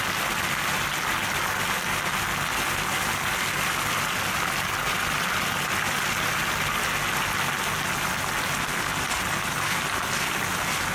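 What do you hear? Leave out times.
Pork and vegetables sizzling and simmering in a wok, a steady crackling hiss.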